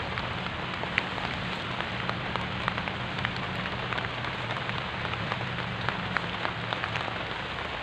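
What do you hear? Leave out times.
Heavy rain falling steadily on leaves and grass: an even hiss with many scattered ticks of single drops.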